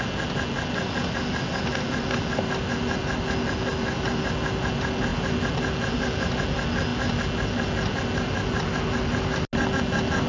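Level-crossing warning bell ringing in a rapid, even beat over a steady hum and hiss. The sound cuts out for an instant near the end.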